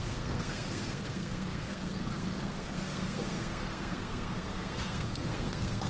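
Battered twigim (Korean tempura) deep-frying in a large pan of hot oil: a steady sizzle over a steady low hum, with a few sharp clicks about five to six seconds in.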